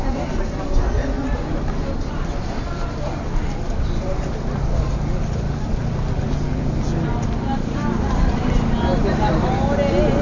Via Federigi 55047 Querceta (LU) - Italy - A walk at the fair - Fiera di S.Giuseppe, Querceta.
A walk throug the local annual St.Joseph fair; St. Joseph is the patron saint of Querceta. Italian vendors singing, chinese vendors chatting, north african passers-by
Ripa- Pozzi-Ponterosso LU, Italy, 19 March, 11:30